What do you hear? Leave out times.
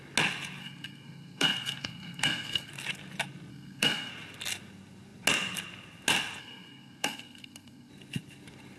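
Cold Steel kukri machete chopping a small tree trunk.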